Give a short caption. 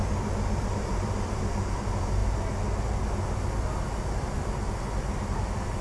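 Steam locomotive standing at the platform with steam hissing steadily and a low hum beneath.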